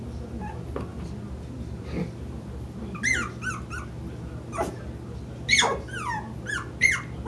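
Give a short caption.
Four-week-old Papillon-Maltese puppies yipping and whining as they play.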